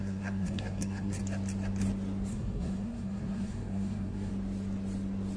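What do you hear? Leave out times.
A steady low electrical hum.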